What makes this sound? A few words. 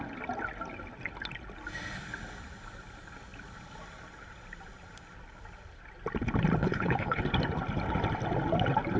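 water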